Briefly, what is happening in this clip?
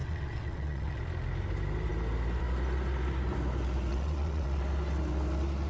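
Heavy diesel engines of bulldozers running under load.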